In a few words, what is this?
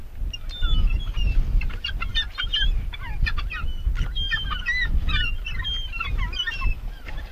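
gull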